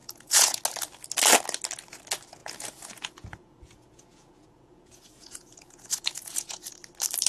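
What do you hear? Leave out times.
Foil wrappers of Donruss baseball card packs crinkling and tearing as the packs are peeled open by hand, in clusters of sharp crackles with a couple of quieter pauses. A few soft knocks come in between.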